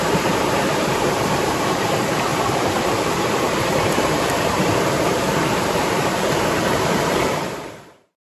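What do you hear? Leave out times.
River rapids.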